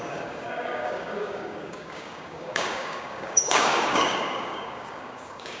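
Two sharp racket strikes on a badminton shuttlecock, a little under a second apart near the middle. The second is louder and rings on in the hall's echo, over faint background voices.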